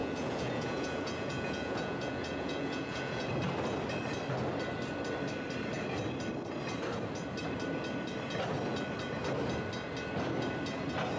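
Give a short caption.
Slow-moving freight train of autorack cars rolling past: a steady rumble and rattle of steel wheels on rail and car bodies, with a thin high tone running through it.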